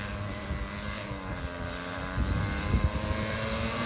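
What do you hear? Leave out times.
Go-kart engine running under throttle during drifting, its pitch repeatedly rising and falling as the revs go up and down.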